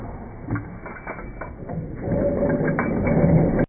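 Metal clicks and rattles from a rope drop-test rig. About halfway in, a steady mechanical hum builds in loudness, then cuts off suddenly.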